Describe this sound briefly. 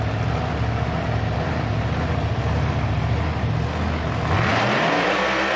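Drag-racing car engines running loudly and steadily.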